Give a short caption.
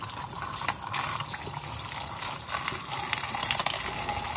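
Water running steadily from a wall tap and splashing over metal hand-pump parts being rinsed into a plastic basket.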